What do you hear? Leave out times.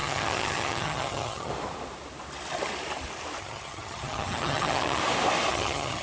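Small waves washing up onto a sandy beach.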